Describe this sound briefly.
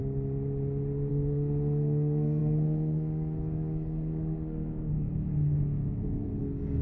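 Suzuki B-King's inline-four engine pulling under load, its pitch climbing slowly.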